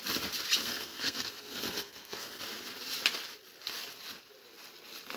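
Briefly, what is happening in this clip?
Irregular rustling and crinkling of packing material and cardboard as hands rummage through a box.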